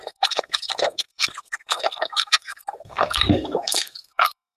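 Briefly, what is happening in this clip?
Close-miked chewing and mouth sounds of a person eating chicken curry with pulao rice and puri: a dense, irregular run of short clicks and smacks.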